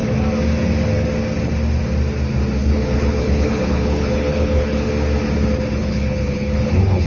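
An engine running steadily with a low drone and a steady hum, not revving.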